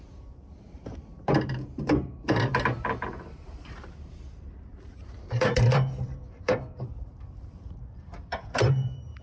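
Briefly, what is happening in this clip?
Metal clanks and knocks from parts and tools being handled in a car's engine bay. They come in several short bursts of quick strikes.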